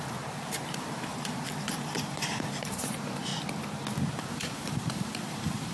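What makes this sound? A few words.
handling noise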